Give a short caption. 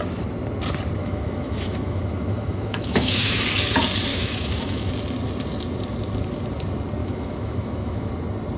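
Rice paper frying in hot oil in a frying pan.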